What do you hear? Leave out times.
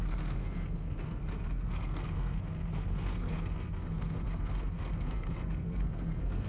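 Steady engine and tyre noise from inside a car driving along a snow-covered road, a low, even drone.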